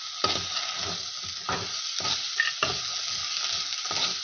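Steel spoon stirring soaked moong and chana dal through a frying masala in a black kadai: a steady sizzle with scattered scrapes and clinks of the spoon against the pan.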